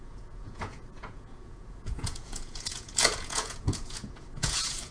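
Foil wrapper of an Upper Deck SP Authentic hockey card pack being torn open and crinkled by hand. The ripping starts about two seconds in, with the sharpest tear a little past three seconds and another near the end.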